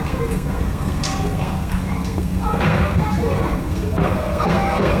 Bd Robert Barrier, Aix-les-Bains, France - Salle de jeux
Sentier près du Sierroz et du CNVA les enfants jouent au ping pong.
France métropolitaine, France, 25 August 2022